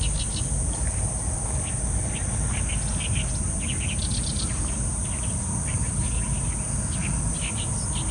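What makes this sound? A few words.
insects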